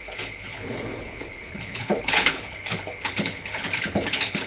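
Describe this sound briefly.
A fridge door opened and its contents handled: scattered knocks and clinks of jars and containers at irregular intervals, over a steady faint sizzle from eggs frying in a pan.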